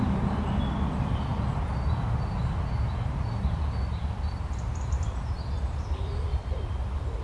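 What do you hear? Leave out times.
Woodland ambience: a low steady rumble.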